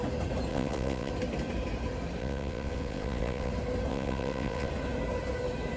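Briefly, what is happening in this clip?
Covered hopper cars of a freight train rolling past at steady speed: a continuous rumble of wheels on rail with some clickety-clack over the joints. A steady ringing tone sounds over it the whole time.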